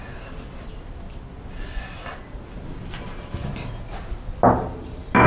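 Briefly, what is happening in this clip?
Scissors cutting out Ankara fabric circles, with soft rustling of the cloth being handled.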